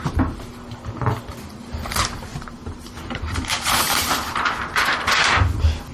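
Unboxing handling sounds: scattered light knocks and clicks from the box and lid, then the rustle of a clear plastic sleeve as a laptop is pulled out, about three and a half seconds in and again near six.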